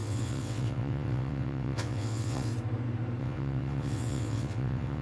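Kitchen knife blade drawn across a wet ceramic whetstone with its grit slurry: three gritty scraping strokes about two seconds apart, each under a second long, during the final alternating sharpening passes. A steady low hum runs underneath.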